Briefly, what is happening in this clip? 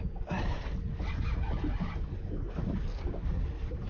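Wind buffeting the microphone as a rumbling rush, over choppy sea water moving around a small boat.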